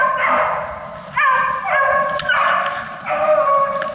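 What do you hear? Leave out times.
Pack of beagles baying as they run a rabbit, several dogs giving tongue in overlapping, repeated calls.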